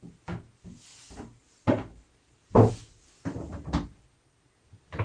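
Several irregular knocks and clunks of a small hinged door and its fittings being handled in a yacht's shower compartment. The loudest comes about two and a half seconds in.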